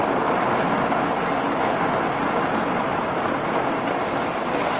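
Steady heavy rain pouring down.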